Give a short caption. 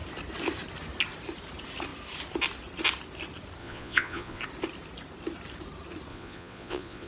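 A person chewing food close to the microphone.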